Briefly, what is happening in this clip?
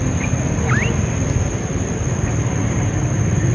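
Steady high shrill of insects.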